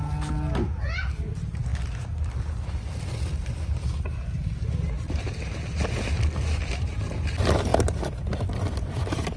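A cow mooing once near the start, one low call about a second and a half long that rises at the end. Later, a burst of newspaper crackling as the paper-wrapped snacks are opened and handled, loudest a little after seven seconds in.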